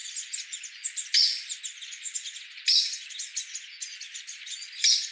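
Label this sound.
bird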